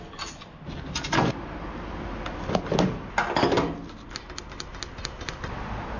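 Truck diesel tank cap being unscrewed and the fuel pump nozzle knocking into the metal tank's filler neck: a run of metallic clinks and knocks, followed by a stretch of light, quick clicking, over a steady low rumble.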